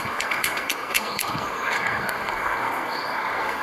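Flint and steel: a steel striker raked down a piece of flint, about six sharp strikes at roughly four a second in the first second and a half, throwing sparks onto tinder. After that the strikes stop, with a few faint bird calls.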